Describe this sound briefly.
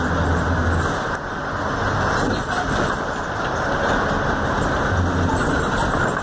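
Volkswagen 17-230 OD city bus driving, heard from inside the cabin: a steady rush of engine and road noise, with a low diesel engine hum that swells and fades several times.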